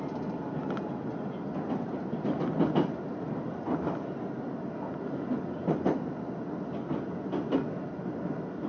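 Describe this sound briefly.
Limited express train running on the rails, heard from inside the carriage: a steady rumble with wheels clacking over rail joints.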